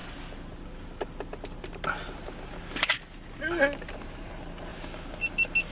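Car cabin with a steady low engine hum at a crawl, broken by two brief murmured voice sounds, a sharp click about two and a half seconds in, and three quick high beeps near the end.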